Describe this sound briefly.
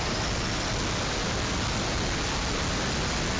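Electric ducted fan of a 70mm Freewing Yak RC jet running in flight, heard from a camera on the tail fin under heavy wind rush over the microphone.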